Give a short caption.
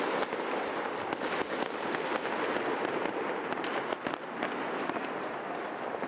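Fireworks display in full barrage: many sharp bangs over a continuous crackle, with no break.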